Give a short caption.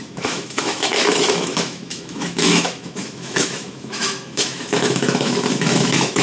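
Box cutter slitting packing tape on a cardboard box, with a run of irregular scrapes and crackles from the tape and cardboard as the box is cut and handled.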